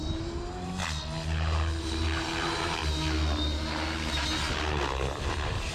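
Blade Fusion 550 electric R/C helicopter flying: its motor and rotor blades whine, the pitch rising and falling as it manoeuvres. There is a sharp click about half a second in.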